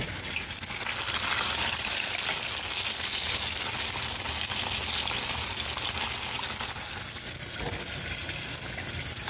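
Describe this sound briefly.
Southern-style breaded chicken breast deep-frying in hot oil in a saucepan: a steady, dense sizzle of bubbling oil with a few faint clicks.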